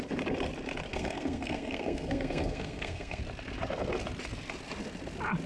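Full-suspension mountain bike (Orbea Occam TR) rolling fast down a dirt forest trail: tyre noise on the ground with many rattling clicks over bumps, and wind rumble on the microphone.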